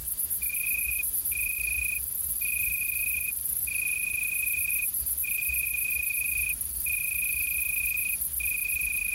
Solesmeser Str., Bad Berka, Deutschland - Suburban Germany: Crickets of Summer Nights 2022-No.2
Documenting acoustic phenomena of summer nights in Germany in the year 2022.
*Binaural. Headphones recommended for spatial immersion.
Thüringen, Deutschland, 20 August